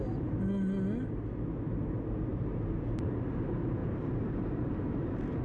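Steady hum of tyres and engine heard from inside a moving car's cabin.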